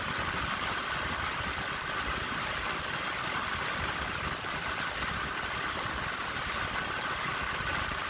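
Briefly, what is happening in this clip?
Motorcycle engine running steadily at high revs in fourth gear at about 125–130 km/h, with wind rushing past; the speed stops climbing near 130 km/h, topping out in that gear.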